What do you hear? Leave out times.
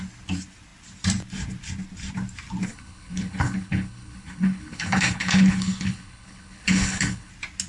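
Irregular clicks and light knocks of electrical wires being handled and pushed into the plastic screw terminals of a DIN-rail emergency-lighting remote-control module, over a low steady hum.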